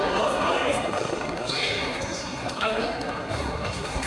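Indistinct voices in a large, echoing sports hall, with a few footfalls and short shoe squeaks on the fencing piste.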